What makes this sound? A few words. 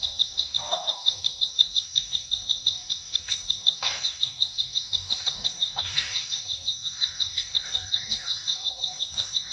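insect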